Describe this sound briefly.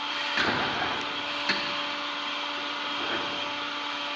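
Montorfano GE14 CNC wire bending machine running through its bending cycle.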